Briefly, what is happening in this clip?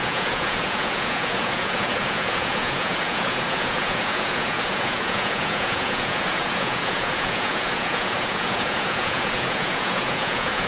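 Small waterfall pouring into a shallow rock pool: a steady rush of falling and splashing water.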